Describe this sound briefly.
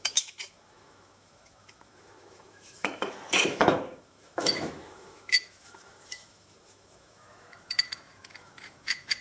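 Scattered light metallic clinks and taps as steel pieces and a steel square are handled on a metal bench.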